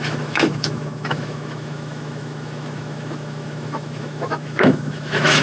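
Rustling of clothing with handling noise over a steady low hum: a couple of sharp clicks about half a second in, another sharp click near five seconds, then rustling through the last second and a half.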